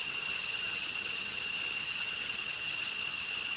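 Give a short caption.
F-15C Eagle jet engines (Pratt & Whitney F100 turbofans) running with a loud, steady high whine.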